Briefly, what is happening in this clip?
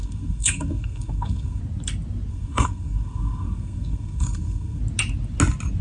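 Close-up chewing of soft kiwi fruit: quiet wet mouth sounds with a scatter of short, sharp clicks.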